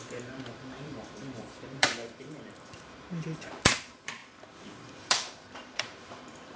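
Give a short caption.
Sharp, irregular clicks and knocks as the plastic and metal bottom case of an HP 245 G8 laptop is pressed and snapped into place by hand. The laptop knocks on the desk as it is turned over.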